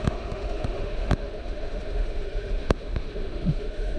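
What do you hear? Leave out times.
Underwater sound picked up by an action camera in its waterproof housing: a steady muffled rumble with a wavering hum and a few sharp clicks.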